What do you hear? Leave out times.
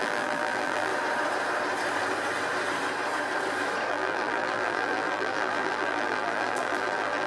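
Metal lathe running steadily under its gear drive, a constant whirring with several steady tones, while a boring bar takes a light tidy-up cut inside the workpiece's bore.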